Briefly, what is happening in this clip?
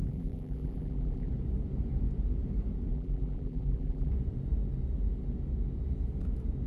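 Cabin noise of an Airbus A321neo taxiing, heard from a window seat beside the wing: a steady low rumble of its CFM LEAP-1A engines running at low power, with a faint steady hum above it.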